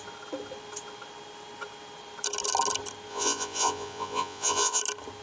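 Short, irregular clicks and light clinks of small tooling handled by hand, as the CNC mill's touch probe is removed and a 3 mm cutter fitted. The clicks start about halfway through, over a faint steady hum.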